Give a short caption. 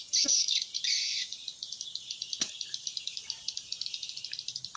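Birds chirping over a steady, high-pitched buzz of outdoor wildlife.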